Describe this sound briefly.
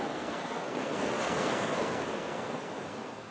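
Small waves breaking and washing up a sand beach.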